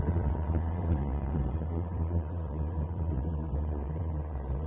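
Vehicle engine drone and tyre noise, heard from inside the vehicle as it drives along a snow-covered road; a steady low hum.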